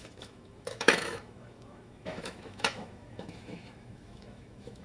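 A few sharp metallic clicks in the first three seconds, the loudest a little over a second in: steel scissors snipping a pothos cutting and then being put down on a wooden tabletop. After that, fainter rustling of leaves and potting soil as the cutting is planted.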